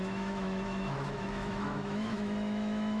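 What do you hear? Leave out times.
Hyundai i30 N TCR touring car's turbocharged four-cylinder engine at racing speed, heard from inside the stripped cabin.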